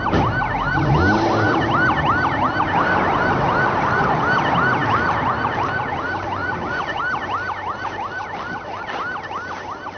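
Police car siren on a fast yelp, its pitch sweeping up and down about three to four times a second, fading away over the last few seconds as the cars drive off.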